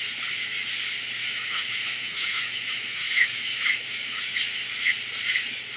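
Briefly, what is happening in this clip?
Dense night chorus of katydids and crickets.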